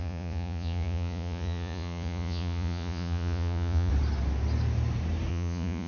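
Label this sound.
car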